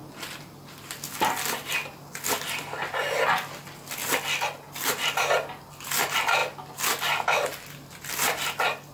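Kitchen knife chopping crisp lettuce on a bamboo cutting board: repeated crunchy cuts, about one or two a second, starting a little way in.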